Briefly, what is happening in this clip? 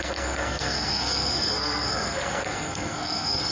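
Insects trilling.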